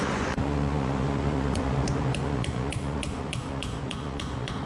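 Light metallic hammer taps, about three a second and a dozen in all, starting a little under two seconds in, on a hand tool held against a seized bolt in an LS7 engine's cam plate. Each tap rings briefly.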